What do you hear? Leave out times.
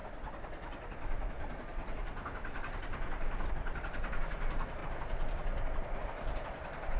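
Steam-hauled passenger train going past, its locomotive working hard with wheel noise on the rails.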